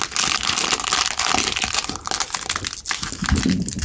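A foil trading-card pack wrapper crinkling and crackling in the hands as it is squeezed and worked at the top seal, with quick irregular crackles throughout.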